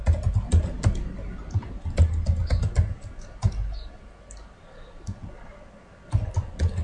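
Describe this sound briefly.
Computer keyboard typing in quick runs of keystrokes.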